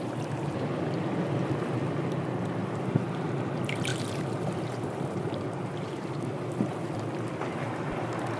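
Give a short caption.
Soft, steady rush of calm sea water washing and trickling over tide rocks.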